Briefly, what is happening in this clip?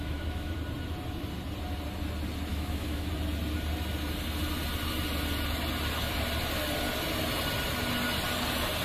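Steady low machinery hum with a few held tones.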